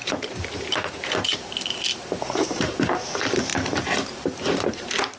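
Irregular clicks and knocks of plastic and metal parts as a corded screwdriver's motor, stator and switch assembly is lifted out of its opened plastic housing, with a short high tone about two seconds in.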